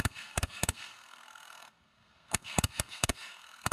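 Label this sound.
gunfire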